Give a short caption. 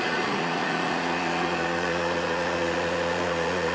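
Mid-1950s Hoover Model 634 upright vacuum cleaner running steadily, its motor and brush roll working over carpet.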